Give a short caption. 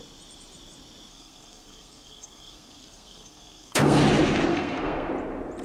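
Steady insect chirring.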